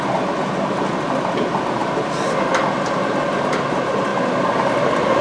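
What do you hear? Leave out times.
Air-mix lottery ball machines running: air rushing through two clear plastic chambers and numbered balls rattling and clattering against the walls.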